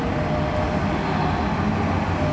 my neighbor practicing her vocal skills, funny how you could hear the occasional audio-feedback in those speakers
"What we hear is mostly noise. When we ignore it, it disturbs us. When we listen to it, we find it fascinating." John Cage from Silence